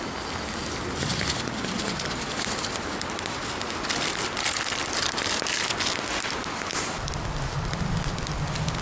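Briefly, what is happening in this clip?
Wood campfire crackling, with sharp pops scattered irregularly throughout.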